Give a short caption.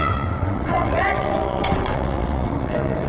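Children calling and shouting in short high-pitched bursts during a kids' football game.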